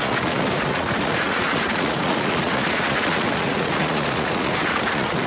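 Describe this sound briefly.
Steady wind rush on a motorcycle-mounted microphone at road speed, with the BMW R nineT's boxer-twin engine running underneath at an even pace.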